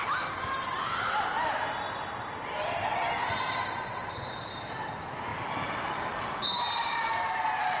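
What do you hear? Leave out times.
Indoor volleyball rally in a large, echoing hall: ball hits and bounces, and players' voices calling out over a continuous babble of voices from the surrounding courts.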